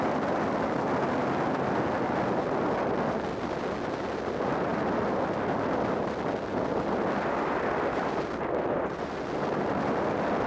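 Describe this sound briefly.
Wind rushing over the microphone of a motorcycle at road speed, with the motorcycle's engine running underneath.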